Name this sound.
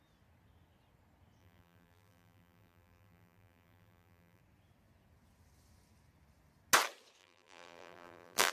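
shotgun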